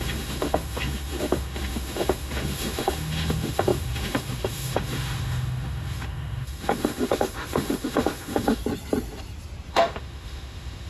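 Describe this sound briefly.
Wooden spatula tapping and scraping against a convex iron sac griddle as flatbreads are turned, in scattered clusters of clicks over a low steady hum.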